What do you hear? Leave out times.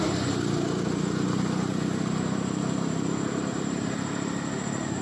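Outdoor ambience: indistinct distant voices, a steady high insect whine, and a motor vehicle passing.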